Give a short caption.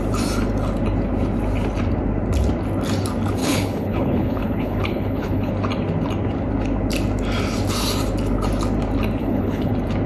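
Close-up chewing and biting of crispy fried chicken, with small crackles and clicks as skin and meat are torn off the bone by hand, over a steady low hum.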